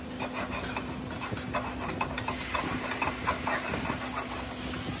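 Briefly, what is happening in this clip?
Hand file scraping over an aluminium motorcycle wheel hub casting clamped in a bench vise, with short metal clicks and clinks. A steady machine hum runs underneath and changes pitch a few times.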